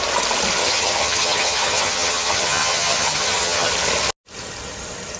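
Frozen diced chicken sizzling hard as it is tipped into hot ghee in a frying pan, the water it lets go spitting in the fat. A little over four seconds in the sound cuts out for a moment, then the sizzling comes back quieter.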